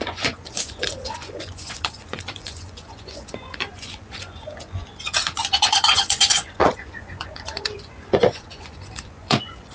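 Steel spoons clicking and scraping on plates as samosas are broken up, in scattered separate clinks. About five and a half seconds in comes the loudest stretch, a quick flurry of ringing clinks as a small steel bowl is tipped and knocked against a plate.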